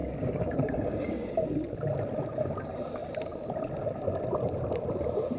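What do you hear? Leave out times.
Muffled underwater noise heard through an action camera's waterproof housing: a steady low rushing of water with gurgling.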